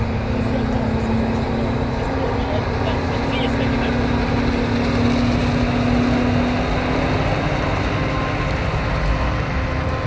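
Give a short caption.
Krone Big X 650 self-propelled forage harvester running steadily under load as it chops maize, a constant machine drone with steady engine tones.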